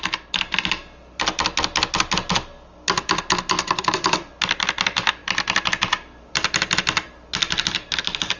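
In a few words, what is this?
keyboard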